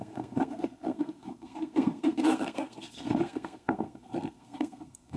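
A rigid cardboard record box being handled: the tight-fitting lid scraping and rubbing against the box as hands work it loose, with irregular scuffs and light knocks.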